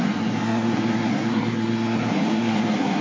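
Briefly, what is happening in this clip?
Diesel engine of an asphalt paver running steadily as it lays asphalt.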